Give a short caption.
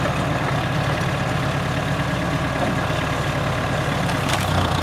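1970 Case 350 crawler loader's engine running steadily, its speed stepping up and down several times as the machine is worked.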